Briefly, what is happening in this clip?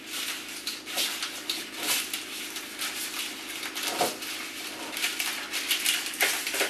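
Parchment paper being handled and trimmed to fit an organizer.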